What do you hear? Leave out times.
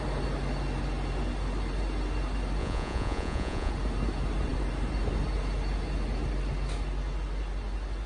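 Low, steady rumble of a stopped Tri-Rail diesel commuter train idling at the platform.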